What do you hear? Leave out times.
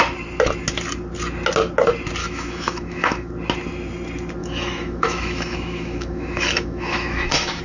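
Irregular sharp taps and knocks of a spatula against a mixing bowl and metal loaf pan as cake batter is scraped into the pan.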